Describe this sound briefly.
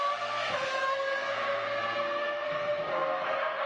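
Ferrari F2005 Formula 1 car's 3.0-litre V10 screaming at high revs around a circuit.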